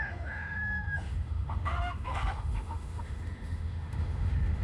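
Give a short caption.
Chickens clucking, with a rooster crowing, in several bouts of calls over a low steady hum.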